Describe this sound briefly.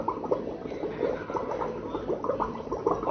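Exhaled breath blown through a drinking straw into a glass of limewater, bubbling rapidly.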